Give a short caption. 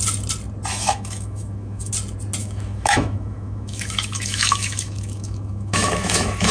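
Kitchen prep sounds: knocks of a ceramic bowl being handled, a stretch of rustling.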